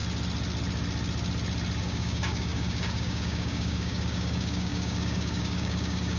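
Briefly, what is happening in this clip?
Portable band sawmill's engine idling steadily.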